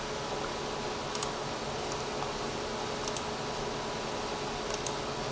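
A few sparse single and double clicks of computer keyboard keys, about two seconds apart, over a steady background hiss and faint hum.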